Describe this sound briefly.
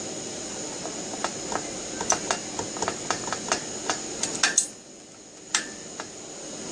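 A screwdriver working out the screw that holds a transformer to an inverter's aluminium heatsink.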